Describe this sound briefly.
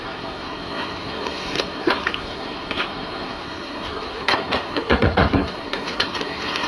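Handling noises of a shirt being moved and turned over on an ironing board: scattered light clicks and fabric rustling.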